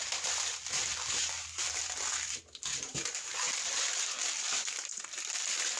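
Clear plastic baggies of diamond painting drills crinkling continuously as a strip of them is handled and folded, with irregular crackles.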